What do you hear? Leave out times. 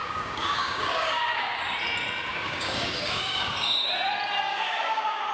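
Indoor handball being played in a sports hall: a ball bouncing on the court floor among voices calling out, echoing in the hall.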